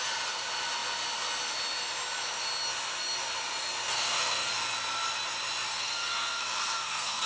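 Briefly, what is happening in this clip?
Handheld circular saw: a few handling clicks.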